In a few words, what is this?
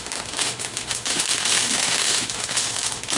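plastic bag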